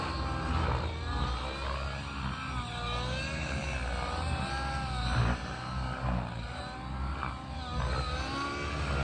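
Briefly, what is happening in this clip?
Radio-controlled helicopter flying aerobatics: its rotor and motor whine sweeps up and down in pitch as it swoops past several times.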